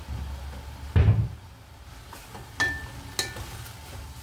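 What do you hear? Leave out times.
A wooden spatula stirring and scraping bacon and string beans in a pan, giving irregular knocks and scrapes against the pan. Under it the food sizzles steadily as the added water cooks off.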